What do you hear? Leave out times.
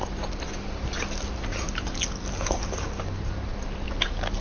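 Close-miked eating sounds: fingers mixing rice with mustard fish curry on a steel plate and mouthfuls being chewed, many short clicks through the whole stretch over a steady low hum.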